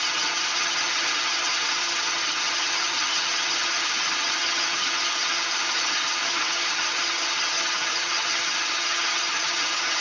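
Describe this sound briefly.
Metal lathe running steadily, its carbide insert taking a light spring cut on a steel PTO gear part built up with weld. A steady machine whine with several held tones over a hiss, unchanging throughout.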